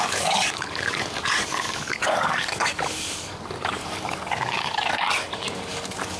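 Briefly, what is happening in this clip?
Dogs growling in play while tugging at a soft ball between them, with many short scuffling clicks from mouths and paws.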